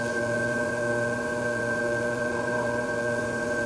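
Electric potter's wheel motor humming steadily at a constant speed, several steady tones over a low drone.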